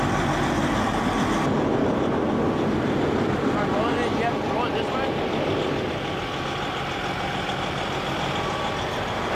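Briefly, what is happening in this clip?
Semi-truck diesel engine idling: a steady low rumble.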